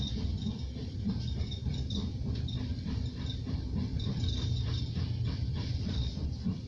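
Suburban passenger train running, heard from inside the carriage: a steady low rumble of wheels on rail, with a thin high squeal coming and going.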